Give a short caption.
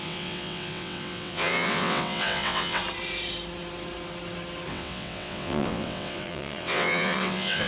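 Automatic brass-rod cutting-off machine running with a steady motor hum.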